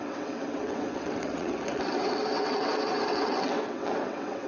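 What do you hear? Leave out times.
A few scattered knocks of metal parts being handled.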